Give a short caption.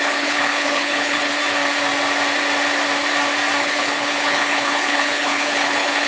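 Countertop electric blender grinding sugar with a little water. A few light clicks come first.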